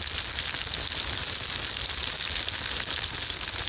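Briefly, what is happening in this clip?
Food frying in hot fat.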